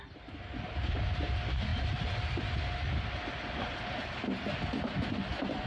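Steady mechanical rumble with a thin steady whine above it and scattered light knocks, rising in level about half a second in.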